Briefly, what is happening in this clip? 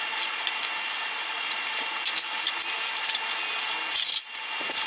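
Dense, rapid clicking and rattling of metal and plastic parts and hand tools being handled while an old stereo unit is dismantled, sped up, with a faint steady high tone underneath.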